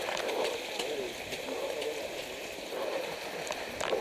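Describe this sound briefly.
A runner's footsteps on a wet gravel path, heard from a helmet-mounted camera as faint, irregular clicks and taps over a low background hiss.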